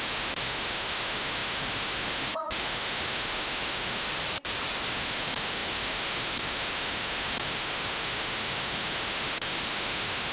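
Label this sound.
static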